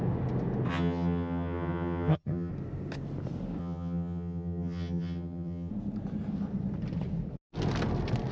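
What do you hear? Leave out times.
Steady low drone of a car engine and road noise inside a moving car, broken by three abrupt cuts.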